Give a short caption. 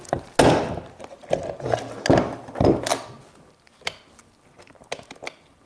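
Hand chain hoist being reassembled and worked by hand: irregular metal clanks, knocks and clinks.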